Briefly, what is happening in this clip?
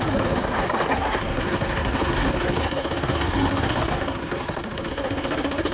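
Homemade go-kart's small four-stroke engine running under way, a loud, steady rattling drone heard from the driver's seat, dipping slightly a couple of times as the throttle eases.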